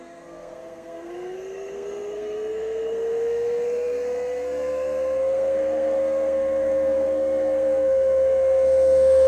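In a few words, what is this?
RC helicopter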